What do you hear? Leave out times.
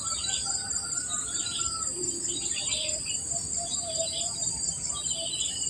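Insects keep up a steady, high-pitched drone made of two unbroken tones. Many short bird chirps and a few longer whistled bird notes sound over it all the way through.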